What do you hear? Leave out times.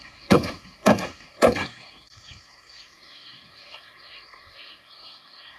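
A claw hammer drives nails through the bottom plate of a timber stud-wall frame into the wooden floor deck.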